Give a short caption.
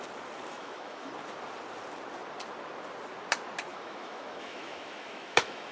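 A knife being batoned into wood with a short wooden stick.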